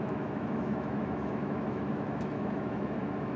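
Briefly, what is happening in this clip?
Inside an MCI D4500CL coach cruising on the highway: the Cummins ISM diesel and Allison transmission drone steadily under tyre and road noise, holding one even pitch.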